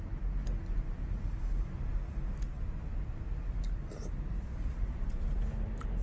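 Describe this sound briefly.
Steady low rumble throughout, with scattered light clicks as a long metal utensil is worked among cherries inside glass jars.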